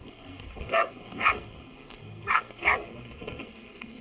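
Dog barking: four short barks in two quick pairs, the second pair about a second and a half after the first.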